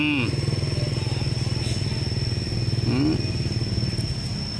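Motorcycle engine idling steadily. A person's voice calls out briefly twice, at the start and about three seconds in.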